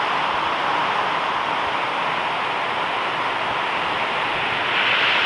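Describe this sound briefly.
Heavy rain pouring down in a steady hiss.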